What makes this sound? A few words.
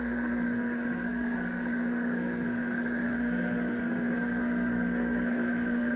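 tube radio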